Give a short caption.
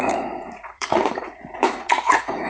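Close-miked mouth sounds of chewing and sucking candy: a dense run of wet clicks and smacks with short pauses.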